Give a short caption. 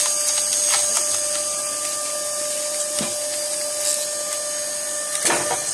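Motor-driven hydraulic log splitter running steadily with a fixed whine, with irregular sharp cracks as the wood splits.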